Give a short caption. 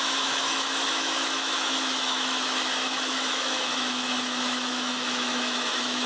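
Electric countertop blender running steadily, blending eggs and oil into carrot cake batter.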